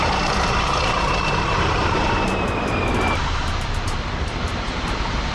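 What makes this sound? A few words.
train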